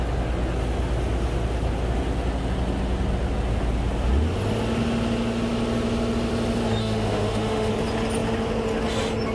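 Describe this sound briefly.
Heavy diesel engine of earthmoving machinery running steadily under work.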